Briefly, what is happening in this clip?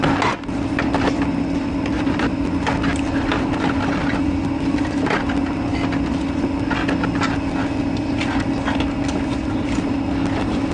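Plastic knocks and scrapes as the radiator cooling fan and shroud assembly is worked loose and lifted out of the engine bay.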